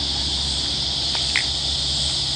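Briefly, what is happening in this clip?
Steady insect chorus: a continuous high drone from the surrounding bush.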